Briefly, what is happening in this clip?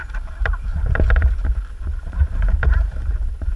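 Motorcycle engines running, with irregular knocks and clatter of a dirt bike being handled and wind buffeting the helmet-camera microphone.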